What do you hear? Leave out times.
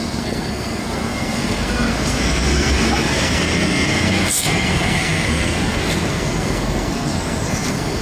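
Road traffic around the square.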